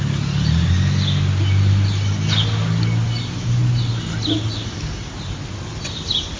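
A passing car's low rumble that swells in the first second and fades away after about five seconds, with small birds chirping in short repeated calls.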